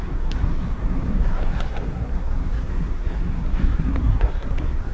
Punto Franco Nord, house, Trieste, Italy - doors
massive wooden door squeak, on the ground floor of abandoned house number 25, old harbor ambience, drops ...